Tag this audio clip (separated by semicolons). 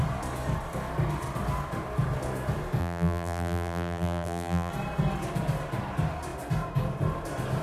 Ambience; Ambient; Atmo; Club; Dance; effect; FX; Peoples; Reverb